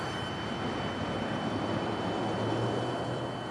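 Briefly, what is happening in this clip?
Tail end of a Norfolk Southern freight train rolling past.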